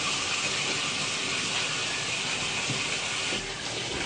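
Water running steadily from a tap, shut off about three and a half seconds in.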